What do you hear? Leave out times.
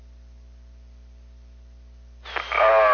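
FM repeater channel on a two-metre receiver.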